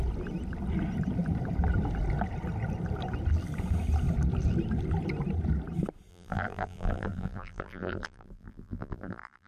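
Muffled underwater rumble of scuba divers' exhaled regulator bubbles and water moving over the camera, with scattered clicks. About five and a half seconds in it gives way suddenly to sparse splashing and lapping water as the camera breaks the surface, then it cuts off.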